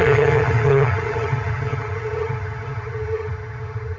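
Candyfloss, a granular pad/pulse virtual instrument for Kontakt, holding a pulse patch. A low note and a higher note are sustained and slowly fade out, with a soft pulse about twice a second and a glistening high shimmer that dies away.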